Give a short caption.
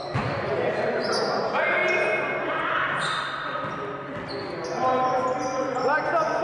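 A basketball bouncing on a hardwood gym floor as it is dribbled and passed in a pickup game, over players' voices calling out across the gym.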